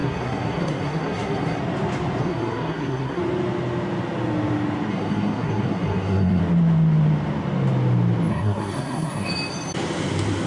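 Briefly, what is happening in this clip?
NAW trolleybus's electric drive running on the move, heard from inside the bus.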